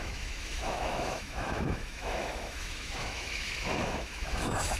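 Water rushing and spraying past the hulls of a Hobie 16 catamaran sailing fast through surf, with wind buffeting the microphone. Louder surges of spray come about two seconds in and again near the end.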